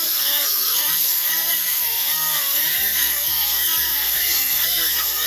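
Handheld die grinder with a small sanding disc grinding a steel A-arm; its whine keeps rising and falling in pitch as the disc is pressed against the metal, over a steady hiss.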